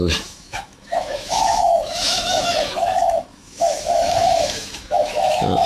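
Caged doves cooing faintly in a run of low, drawn-out coos with a few short breaks.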